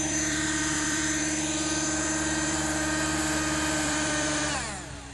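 Align T-Rex 600 Nitro RC helicopter's two-stroke glow engine running steadily with the rotor turning, then shut off about four and a half seconds in: the engine note drops away sharply, leaving the rotor and gears spinning down with a fainter, slowly falling hum.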